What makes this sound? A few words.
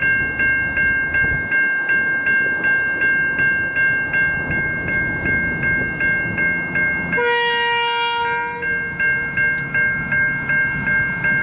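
train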